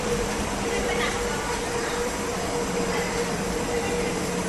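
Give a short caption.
Kawasaki C151 MRT train standing at the platform, its onboard equipment giving a steady hum. A higher tone is held throughout and a lower tone comes and goes.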